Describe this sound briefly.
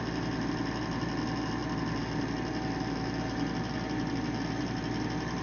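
Kubota U25 mini excavator's diesel engine running steadily under hydraulic load while its torque drive head turns a helical pier into the ground.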